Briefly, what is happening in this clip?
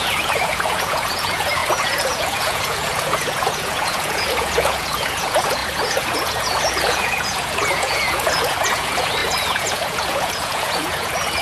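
Water trickling and running steadily, like a small stream, with scattered short chirping calls and a few quick trills above it.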